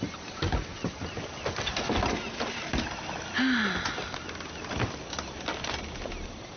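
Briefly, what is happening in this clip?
Folding chairs being pulled out and sat in: a scattering of knocks, clatters and light scrapes.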